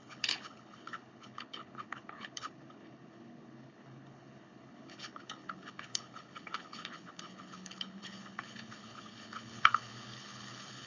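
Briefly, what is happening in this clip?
Wooden spoon stirring and scraping thick chilli sambal in a non-stick pot, with irregular knocks of the spoon against the pot.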